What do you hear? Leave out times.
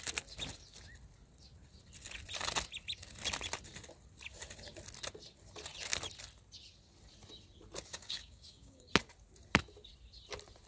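Ducklings foraging in grass, faint.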